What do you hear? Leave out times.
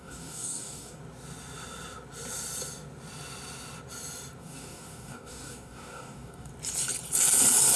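A person chewing, with scattered short clicks of a spoon and chopsticks against bowls.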